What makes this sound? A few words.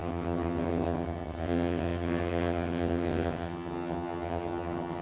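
snowboard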